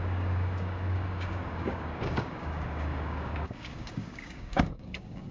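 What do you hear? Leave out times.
Clicks and scrapes of a gas-pump nozzle being hung back on the pump, over a steady low hum of the forecourt.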